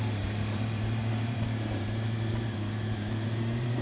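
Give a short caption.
Kubota B1820 compact tractor's three-cylinder diesel engine running at a steady speed as the tractor drives over tilled ground.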